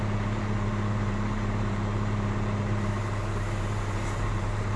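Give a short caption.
Diesel engine of a JCB backhoe loader running at a steady speed, a constant low drone with no revving.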